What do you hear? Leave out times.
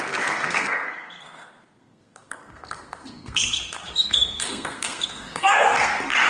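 Table tennis rallies: the ball clicks in quick runs off the bats and table.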